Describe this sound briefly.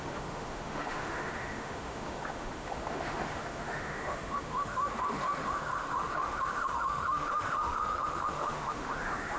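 A songbird singing.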